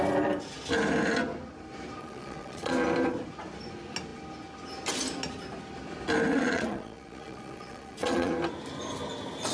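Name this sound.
metal strike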